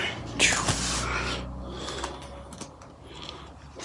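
Soft rustling of a hardcover art book's paper pages being handled, about a second in.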